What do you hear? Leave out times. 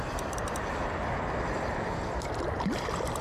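Spinning reel being cranked steadily to wind in line, its gears and rotor running.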